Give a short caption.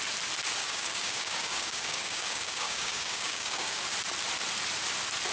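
Steady rain falling, an even high hiss with now and then a single louder drop ticking out of it.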